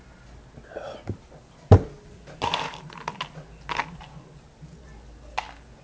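Close-up handling noise: a sharp knock at the phone about one and a half seconds in, the loudest sound, then several short breathy huffs and rustles.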